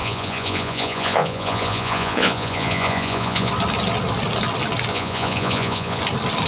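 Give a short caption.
Spice-marinated chicken pieces and their crumbly spice crust deep-frying in oil in a wok: a steady sizzle thick with fine crackles, with a few louder pops.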